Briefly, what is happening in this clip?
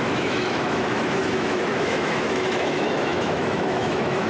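Double-stack intermodal well cars rolling past: a steady, loud rumble and rattle of steel wheels on rail, with a few brief clicks.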